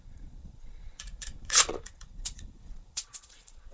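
Sharp metallic clicks and knocks from an AR-15 being handled while a Tula steel-case round that failed to fire and failed to eject is cleared, the loudest about two seconds in, over low wind rumble on the microphone.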